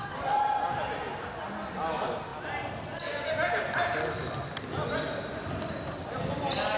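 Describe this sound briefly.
A basketball bouncing on a hardwood gym court, with players' voices talking throughout and the sounds echoing in a large sports hall.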